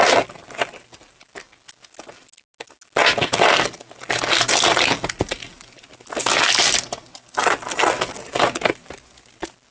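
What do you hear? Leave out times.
Plastic wrapping on trading-card packaging being torn and crinkled by hand. It comes in several short bursts with quiet gaps between them.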